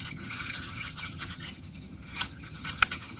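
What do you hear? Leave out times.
Handling of a small cardboard keycap box and its foam insert: soft rubbing and scraping of card and foam with scattered small ticks.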